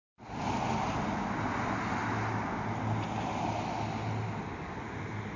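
Road traffic on a city street: a low, steady engine hum under tyre noise that slowly fades over the last couple of seconds.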